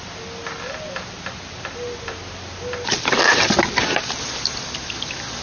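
Gloved hands handling a rubber coolant hose: a short cluster of rustles and clicks a little over two and a half seconds in, then a few small ticks.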